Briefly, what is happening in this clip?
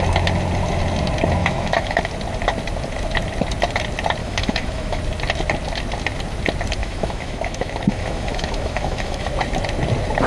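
Underwater ambience in a kelp forest, recorded below the surface: a low hiss with a steady crackle of scattered sharp clicks.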